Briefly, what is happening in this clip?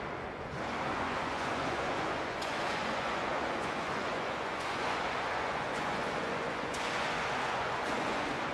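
A swimmer doing front crawl, arms slapping into and pulling through the water, making repeated splashes in a steady stroke rhythm.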